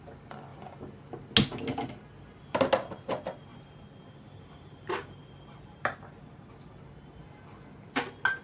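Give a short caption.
Scattered clicks and knocks of a steel mixer-grinder jar and small bowls being handled and set down on a counter, a few of them with a brief metallic ring.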